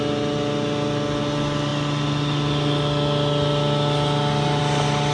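Steady electrical hum: a low drone with several fainter higher tones held above it, unchanging throughout.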